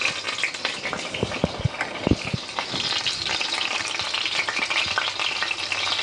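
Top round roast (London broil) searing in hot lard in a black pot, a steady sizzle full of small crackling pops: the reverse-sear browning stage, building a crust on the smoked meat.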